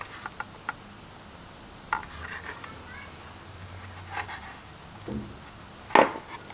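Plastic casing of a Sessy AVSU-PZ fire alarm sounder handled and turned over in the hands: light clicks and rubs, with one sharp knock about six seconds in.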